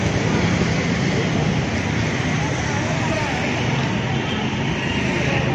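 Street ambience: steady traffic noise with indistinct chatter from a crowd of people.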